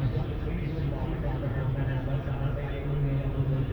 Silverstone Circuit, Towcester, UK - british motorcycle grand prix 2021 ... moto three ...
moto three qualifying two ... wellington straight ... olympus ls 14 integral mics ...
East Midlands, England, United Kingdom, 28 August